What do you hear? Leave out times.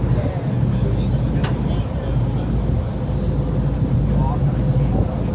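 A boat's engine running steadily under way, a constant low drone with a steady hum above it, heard from on board.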